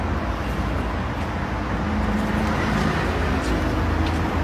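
Steady low outdoor rumble of distant road traffic, with a few faint ticks in the second half.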